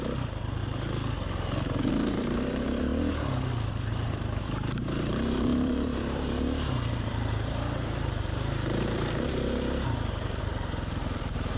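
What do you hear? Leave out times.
Enduro motorcycle engine running under changing throttle.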